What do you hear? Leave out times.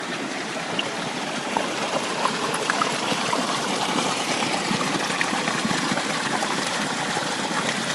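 Spring water gushing out of a gap in a stone wall and splashing onto rocks and into a stone gully.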